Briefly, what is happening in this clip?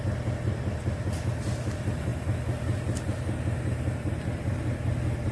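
Duramax 6.6-litre turbo-diesel V8 idling steadily, a low hum heard from inside the cab.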